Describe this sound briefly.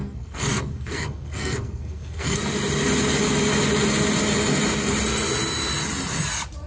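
Cordless drill working into a redwood 2x4 frame.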